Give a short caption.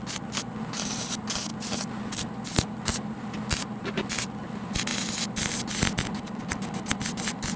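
MIG welder arc crackling and spitting on thin sheet steel.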